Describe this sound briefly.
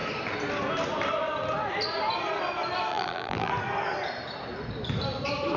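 Voices of players and spectators chattering and calling out across a gym, with a basketball bouncing on the hardwood court.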